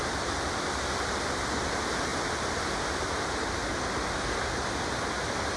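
Steady wash of low surf breaking on a sandy beach, with wind buffeting the microphone.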